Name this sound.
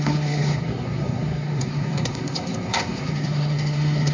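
coin slot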